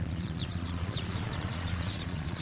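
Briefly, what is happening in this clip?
A cage full of munias chirping.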